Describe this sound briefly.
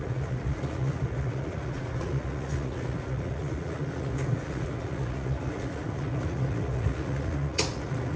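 Steady low hum of a kitchen appliance.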